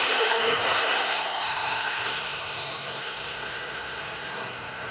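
RC model B-26 bomber's twin motors and propellers whining in flight on a close pass, the pitch dropping slightly about a second in as it goes by, then fading steadily as it flies away.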